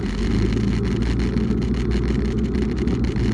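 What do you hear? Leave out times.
Bumoto Regnum motorcycle on the move: a steady low rumble of engine and road noise with wind rushing over the microphone, holding an even level with no clear revving.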